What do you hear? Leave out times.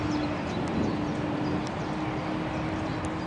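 Outdoor ambience: a steady rushing noise with a constant low hum under it, and small birds chirping now and then.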